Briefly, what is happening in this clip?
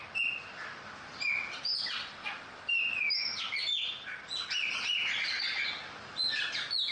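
Chopi blackbird (Gnorimopsar chopi) singing: a rapid string of loud, clear whistles and chirps, broken by short pauses.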